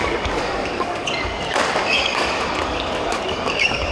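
Badminton play in a sports hall: sharp racket hits on a shuttlecock, several within a few seconds, and short squeaks of shoes on the court floor, over a steady background din.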